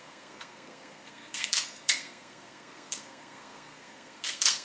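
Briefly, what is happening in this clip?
Clear adhesive tape being pulled from a roll and torn off in short pieces.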